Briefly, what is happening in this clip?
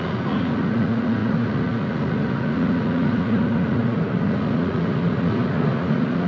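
Inside a GTT Hitachi Rail tram: a steady electrical hum from the onboard equipment while the tram stands still.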